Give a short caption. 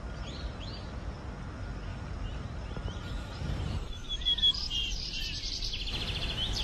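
Small birds chirping and trilling over a steady low rumble of outdoor background noise.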